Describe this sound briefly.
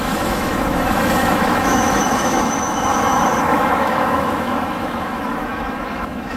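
Tram running at a platform.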